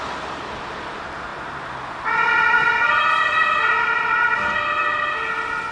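German emergency vehicle's two-tone siren (Martinshorn) switching on suddenly about two seconds in. It alternates between a lower and a higher pitch about every two-thirds of a second, then cuts off near the end. Before it there is only a steady background hum of street and engine noise.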